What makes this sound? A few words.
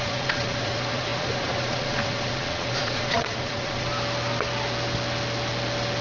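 desktop computer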